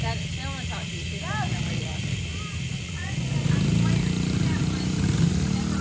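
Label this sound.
dirt bike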